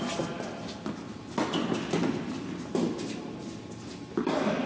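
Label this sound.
tennis ball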